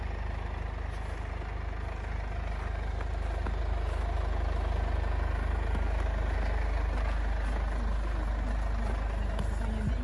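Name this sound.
van engine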